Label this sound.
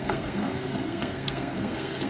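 lego pieces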